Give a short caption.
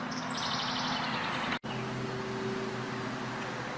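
Massey Ferguson 2607 tractor's diesel engine idling steadily with an even low hum.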